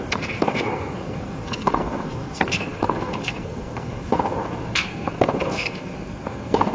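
Tennis rally on a hard court: a dozen or so sharp pops of the ball being struck by the rackets and bouncing on the court, coming irregularly about every half second to second.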